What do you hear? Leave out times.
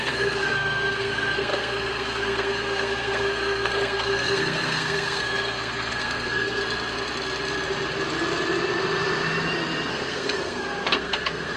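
Doosan 140WV wheeled excavator working, its engine and hydraulics running steadily with a high whine.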